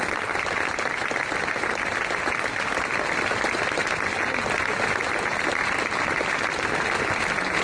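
Large concert audience applauding: dense, steady clapping that starts a moment in and keeps up evenly.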